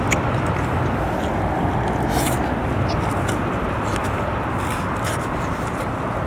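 Steady outdoor background noise with a few faint scattered clicks and rustles from eating out of a foam takeout container.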